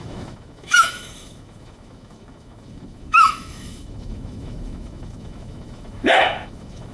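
Dachshund giving two short, high barks about two and a half seconds apart, followed about three seconds later by a third, noisier short sound.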